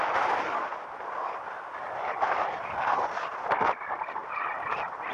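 Uneven noise buffeting an action camera's microphone while riding along a city street, with a sharp knock about three and a half seconds in.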